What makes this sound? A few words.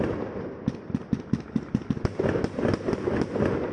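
firecrackers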